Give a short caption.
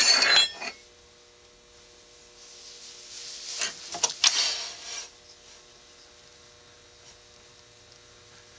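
Metal clinks and scrapes of a wood lathe's tool rest being loosened and lifted out of its holder, and a longer tool rest set in and locked in its place.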